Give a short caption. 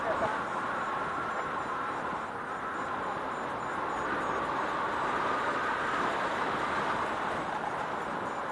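Steady wind rushing over an action camera's microphone as a paraglider flies through the air, with faint wavering tones in the noise.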